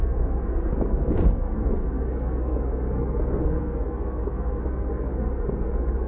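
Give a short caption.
Car driving at a steady pace: a continuous low engine and road rumble with a dull, muffled top. A few sharp clicks or knocks cut through it.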